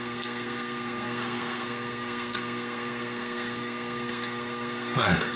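Steady electrical mains hum with evenly spaced overtones, with a faint tick or two and one brief, louder sound about four and a half seconds in.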